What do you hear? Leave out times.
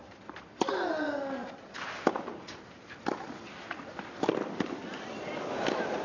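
Tennis rally on a clay court.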